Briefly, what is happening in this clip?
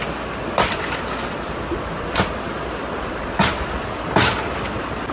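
Wood campfire crackling.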